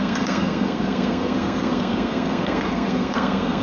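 A few light metallic clicks and ticks as stainless steel screws are driven by hand with a screwdriver, the loudest about three seconds in, over a steady low hum.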